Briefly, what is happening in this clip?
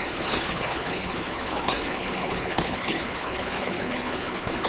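Long-handled spoon stirring thickening milk and butter in an aluminium kadai, the spoon clicking lightly against the pan now and then over a steady low hiss of the boiling pot.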